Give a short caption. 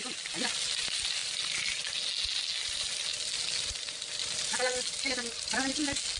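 Hairtail fillets sizzling and spattering in hot oil in a frying pan, with sharp clicks of metal tongs moving and turning the pieces.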